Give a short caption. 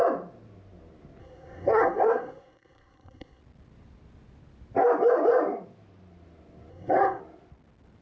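Husky barking in bursts of a few quick barks each.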